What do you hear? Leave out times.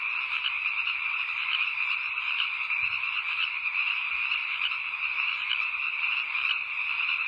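Dense, steady chorus of many frogs calling together, an unbroken night-time frog chorus.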